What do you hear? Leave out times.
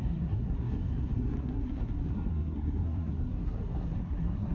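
Irisbus Citelis Line city bus standing with its diesel engine idling and its cooling fan running strong. A loud whirring whine slowly rises and falls in pitch over a steady engine hum.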